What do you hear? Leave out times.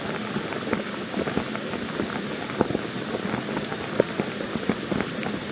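Pouring monsoon rain, a steady, dense patter of many drops with sharper single drops ticking through it.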